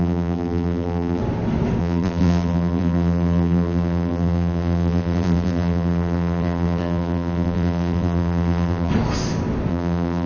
Bus, Brussel, Belgium - Bus 33 between Louise and Dansaert
Windows open, air vconditionning in the small electric bus.
Tech Note : Olympus LS5 internal microphones.
Brussel-Hoofdstad - Bruxelles-Capitale, Région de Bruxelles-Capitale - Brussels Hoofdstedelijk Gewest, België / Belgique / Belgien, 24 May 2022